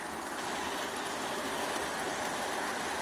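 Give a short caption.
O gauge model trains running round the layout: a steady rumble of metal wheels rolling on the rails and over rail joints, with motor noise.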